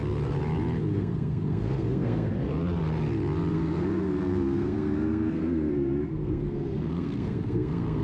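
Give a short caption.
Honda XR100R's four-stroke single-cylinder engine at racing throttle, revving up and down continually through corners and straights, heard from on the bike.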